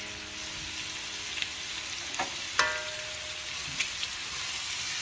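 Pork belly cubes sizzling in a wok with a steady frying hiss as they start to render their own fat. A wooden spatula knocks against the wok twice, about two and a half and three seconds in, the second knock ringing briefly.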